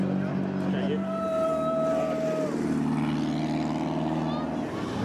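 Engines of vintage cars running as they drive off one after another, over crowd talk. A held tone sounds for about a second, one and a half seconds in.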